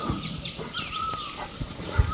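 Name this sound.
bird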